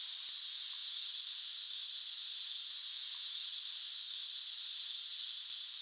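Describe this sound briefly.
Steady high-pitched hiss.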